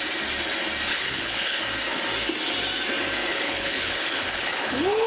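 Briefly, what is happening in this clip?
An iRobot Roomba robot vacuum running, its motor and brushes making a loud, steady whirring that cuts in abruptly.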